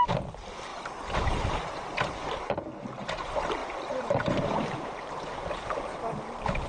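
Wooden canoe moving down a fast river: a steady rush of water along the hull with wind on the microphone, and sharp knocks every second or two from the paddles against the canoe. Right at the start, a short high-pitched cry rises and falls; it is the loudest sound.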